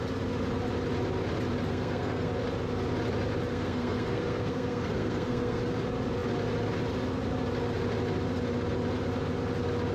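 Forage harvester running steadily under load, picking up a barley swath and blowing chopped silage up its spout into a truck box: a loud, even machine drone with a constant hum.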